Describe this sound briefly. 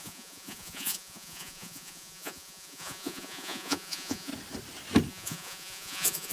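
Handling noise inside a car.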